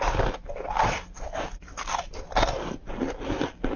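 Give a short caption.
Foam ice, shaped as frozen bows, being bitten and chewed: one crisp, crackling crunch after another, packed closely together.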